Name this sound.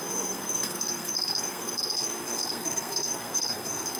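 cricket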